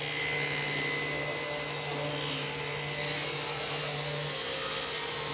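Table saw ripping a walnut board: the blade's steady whine and hiss as it cuts along the grain, over the low hum of the saw's motor.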